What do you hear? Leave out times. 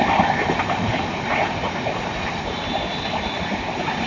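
Rajdhani Express coaches rolling past at speed: a steady rumble and hiss of steel wheels on rails with scattered clicks over rail joints.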